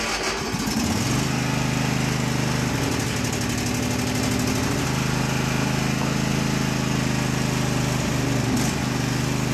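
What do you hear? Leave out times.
A Statesman riding mower's 20 hp Briggs & Stratton V-twin is cranked on choke by its electric starter.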